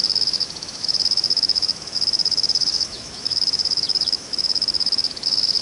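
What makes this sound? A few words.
insect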